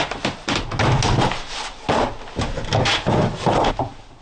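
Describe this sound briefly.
Irregular knocks, bumps and scraping of wooden pieces being handled.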